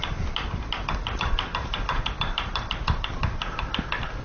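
11/16-inch end mill on a milling machine taking a very light cut, giving a faint, quick run of metallic ticks with a slight ring.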